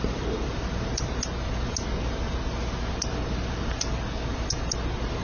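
Key clicks from an iPod touch's on-screen keyboard as an amount is typed in: about seven short, sharp, high-pitched clicks at uneven intervals, two of them close together just after a second in and two more near the end.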